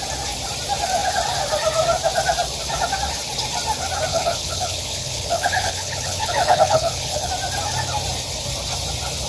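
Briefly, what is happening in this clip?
A chorus of frogs croaking in a valley stream: many overlapping short calls, each a quick run of low clucks, one after another without a break, over a steady hiss. It is an early-spring breeding chorus.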